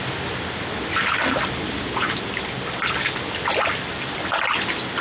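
Dog moving about and rooting in a shallow, muddy garden pond, the water sloshing and splashing in short, irregular bursts.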